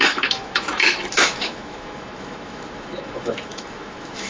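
Small hard clicks and taps from hand-work on an opened iPhone XR: parts pressed down by fingers and handled with metal tweezers. A quick run of sharp clicks in the first second and a half gives way to quieter handling, and a steady hiss starts near the end.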